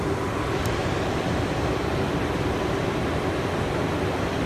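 Interior of an automated people mover car pulling into a station: a steady rumble of running noise with a low hum underneath, and a faint tick about a second in.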